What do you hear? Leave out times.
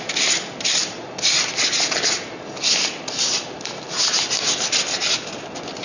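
Sandpaper rubbed by hand over a plaster lifecast of a face.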